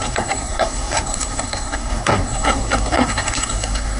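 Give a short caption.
Irregular plastic clicks and taps of memory modules being pushed into motherboard RAM slots and their retaining clips.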